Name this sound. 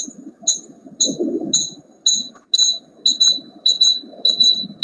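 beep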